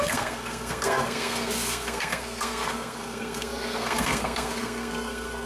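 Clicks and knocks of a workbench magnifier lamp's arm and head being swung and positioned over the bench, a few irregular handling sounds, over a steady electrical hum.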